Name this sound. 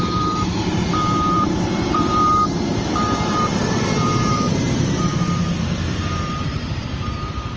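reversing alarm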